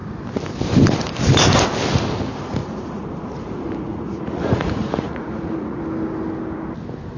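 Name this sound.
golf driver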